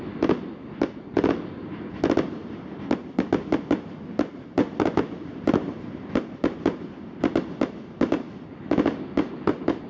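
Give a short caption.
Aerial fireworks.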